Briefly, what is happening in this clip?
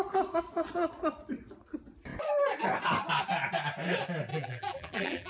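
A baby's voice in short, quick pitched pulses.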